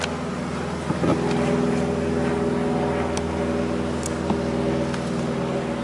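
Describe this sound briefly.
Honeybees humming steadily around an open hive, with a few faint clicks from the wooden frames being handled.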